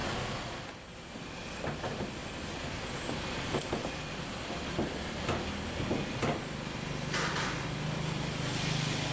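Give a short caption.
2010 Daihatsu Terios TX idling with a steady low hum, its sound mixed with camera-handling noise.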